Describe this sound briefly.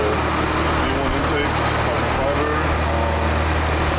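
Infiniti G37's modified 3.7-litre V6 (headers, downpipes, aftermarket exhaust) idling steadily, with people talking over it.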